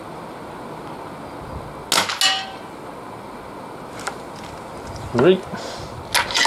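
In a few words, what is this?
air rifle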